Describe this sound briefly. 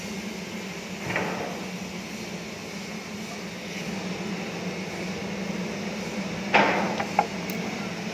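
Steady low machine hum.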